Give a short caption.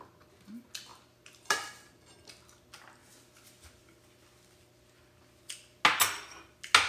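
Ceramic dishes clinking against a glass-topped table and each other as plates and bowls are moved about, in a few separate sharp clinks.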